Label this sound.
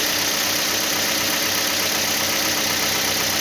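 engine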